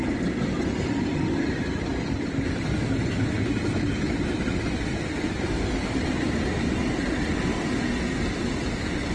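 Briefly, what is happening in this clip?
Container freight train's wagons rolling past at close range, a steady rumble of steel wheels on the rails.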